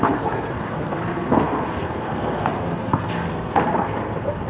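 Tennis ball struck by rackets during a doubles rally on a clay court: a few sharp pops, the loudest at the start and just under four seconds in, over a steady background noise.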